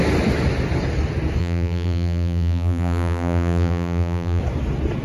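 Steady seaside ambience: a low rumble under a soft wash of noise, with no distinct events.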